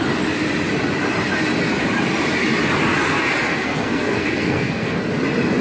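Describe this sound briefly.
Freight train of tank cars and covered hoppers rolling past close by at speed: a loud, steady rumble of the cars with wheels clacking over rail joints.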